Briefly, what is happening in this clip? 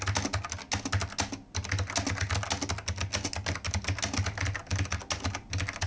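Fast typing on a KPT KPT-84 keyboard with very clicky KPT blue switches and thin double-shot ABS keycaps.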